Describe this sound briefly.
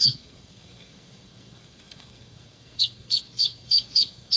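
Newborn Muscovy duckling peeping loudly.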